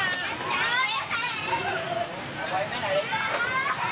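Several young children's voices overlapping: high-pitched shouts, squeals and chatter of children at play, continuing without pause.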